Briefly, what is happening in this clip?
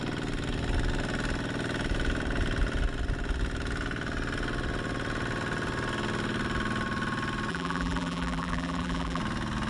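Kubota single-cylinder diesel engine of a two-wheel walking tractor running steadily while pulling a loaded trailer through mud.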